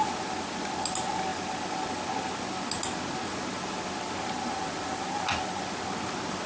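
Computer mouse button clicking: a quick double click about a second in, another double click around three seconds, and a single sharper click near the end, over near-silent room tone with a faint steady hum.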